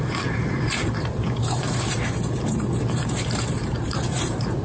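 A person chewing a mouthful of popcorn: soft, irregular crunching, with a few sharper crunches in the first two seconds.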